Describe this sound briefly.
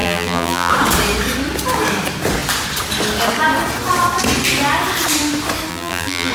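Indistinct voices in a large room, with a few dull thuds of bodies shifting and rolling on a training mat during a grappling demonstration.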